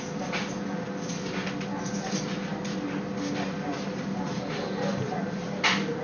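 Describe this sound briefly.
Heavy hardened-steel CISA padlock handled and turned over in the hands.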